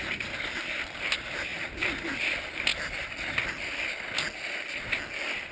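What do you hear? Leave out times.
Skis sliding over snow in a steady rhythm of strides, with short clicks from pole plants and wind rumbling on the camera microphone.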